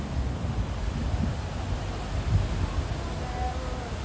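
Steady splashing and rushing of fountain water, with faint voices of passers-by.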